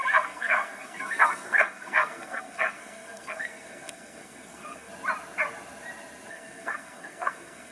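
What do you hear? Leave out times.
A pack of hunting dogs baying and yelping in quick, overlapping calls while driving a wild boar through scrub.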